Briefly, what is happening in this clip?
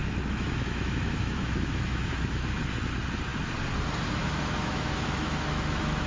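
Volkswagen Golf II 1.6 turbodiesel four-cylinder idling with the converted R134a air conditioning running, heard from inside the cabin as a steady engine hum under the rush of air from the vents.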